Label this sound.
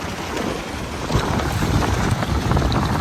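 wind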